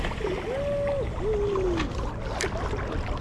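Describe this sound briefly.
River water flowing and gurgling.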